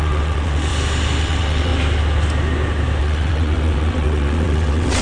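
Steady low rumble of trains standing idle at the depot, with a brief sharp click near the end.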